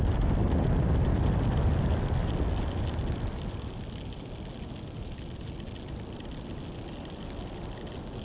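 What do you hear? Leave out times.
Wind buffeting the microphone of a camera riding on a high-altitude balloon payload in flight.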